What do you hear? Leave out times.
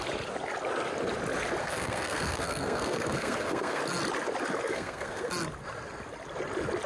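Stream water rushing and splashing close by as an angler wades, with the clicking of a spinning reel being cranked in against a hooked fish.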